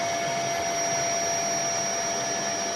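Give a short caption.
Friedrich Deckel FP 4 A tool milling machine running with a steady motor hum and whine.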